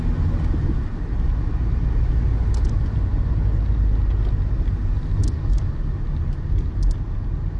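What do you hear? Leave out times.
Citroën BX 14 RE heard from inside the cabin.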